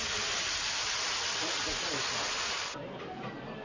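Steam hissing steadily from a dumpling steamer, cutting off abruptly about three seconds in.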